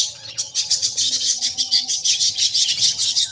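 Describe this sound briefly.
A flock of budgerigars chirping and chattering continuously in a dense, high-pitched din with only brief breaks.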